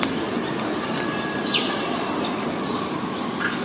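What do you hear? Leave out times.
Outdoor ambience.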